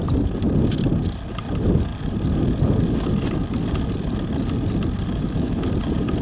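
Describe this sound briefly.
Wind buffeting the microphone of a camera mounted on a road bike, rising and falling in gusts, with tyre noise from rolling on coarse tarmac.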